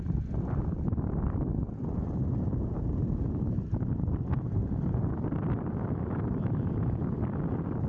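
Wind rushing over a phone microphone on a moving motorcycle, mixed with the motorcycle's engine running. The noise is loud and steady.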